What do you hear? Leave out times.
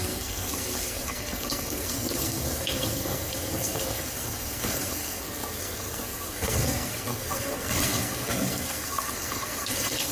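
Kitchen tap running steadily into a stainless steel sink, the stream falling over a bathing sun conure. A few sudden short sharp sounds stand out here and there.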